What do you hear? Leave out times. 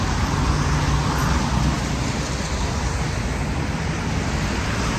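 Steady road traffic noise.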